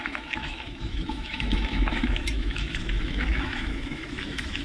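Mountain bike rolling along a gravel dirt road, its tyres crackling over the stones, with wind rumbling on the microphone. The wind rumble swells after about a second and is loudest in the middle.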